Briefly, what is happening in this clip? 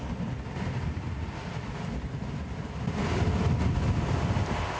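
Wind from a nearby tornado buffeting the microphone, with the low rumble of a vehicle on the move.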